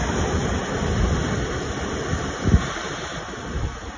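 Small sea waves washing and splashing against shoreline rocks, with wind rumbling on the microphone and one brief low thump about two and a half seconds in.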